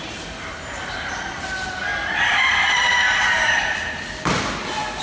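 A drawn-out call of about two seconds, loudest in its middle, then a single sharp basketball bounce on the court floor near the end.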